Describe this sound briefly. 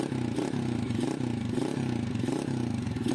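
Honda TMX 155's single-cylinder four-stroke engine, its exhaust fitted with a silencer, revved over and over in quick throttle blips with a couple of short lulls.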